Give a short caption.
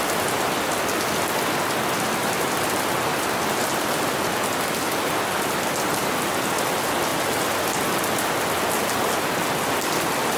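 Gentle rain falling steadily: an even hiss with faint scattered drop ticks.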